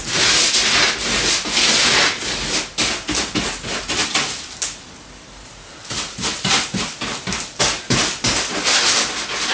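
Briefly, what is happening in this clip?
Paintbrush scrubbing PVA glue onto expanded polystyrene and the frame, a steady run of scratchy brush strokes.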